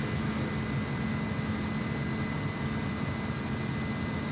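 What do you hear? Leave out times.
Steady low engine drone running without change, with a thin constant whine above it and faint high chirps now and then.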